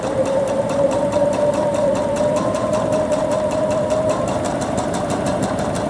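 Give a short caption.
Electric sewing machine stitching through layered fabric at a steady speed.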